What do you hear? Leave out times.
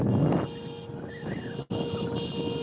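Car horns honking.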